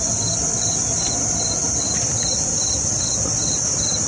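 Crickets chirping faintly: a steady high-pitched trill, with a second, lower chirp repeating a couple of times a second.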